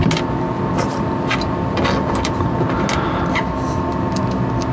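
Small plastic Lego pieces being handled and pressed together: a handful of faint, sharp clicks scattered through the first four seconds.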